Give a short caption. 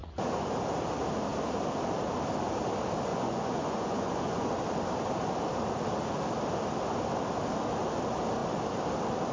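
A low steady hum.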